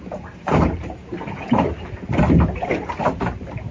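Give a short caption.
Water slapping against the hull of a small fishing boat in irregular surges.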